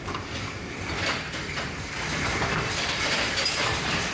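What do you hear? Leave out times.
Overhead sectional garage door rolling open, rattling and clicking as it rises.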